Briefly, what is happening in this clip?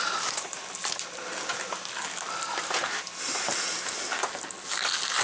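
Knife scraping fat and flesh from a walleye skin laid on newspaper, with faint crinkling of the paper: soft, irregular strokes.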